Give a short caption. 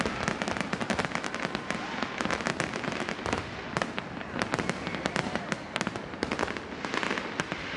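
Fireworks display bursting: a dense, irregular stream of sharp cracks and bangs that never lets up.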